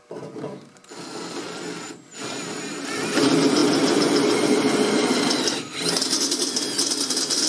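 Cordless drill spinning a step drill bit through sheet metal to enlarge a hole. The motor starts in short bursts, then runs steadily as the bit cuts, getting louder about three seconds in, with a brief pause about five and a half seconds in.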